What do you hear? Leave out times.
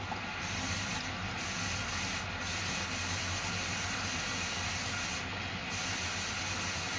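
Samsung front-loading washing machine taking in water.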